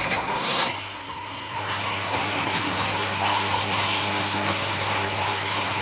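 Steady hum and whooshing air of an oven's fan. A brief louder noise comes just before half a second in, after which a low steady hum sets in.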